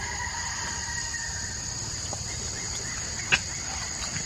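Steady high-pitched drone of insects, two unbroken tones, with a faint falling tone over the first two seconds and one sharp click about three and a half seconds in.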